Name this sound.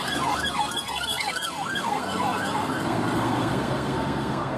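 police siren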